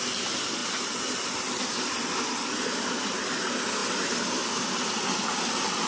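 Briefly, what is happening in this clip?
Steady rush of flowing water at a small concrete dam, slowly growing louder.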